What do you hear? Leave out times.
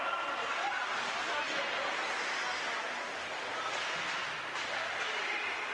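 Ice hockey rink sound: overlapping voices of spectators and players calling out, echoing in a large indoor arena.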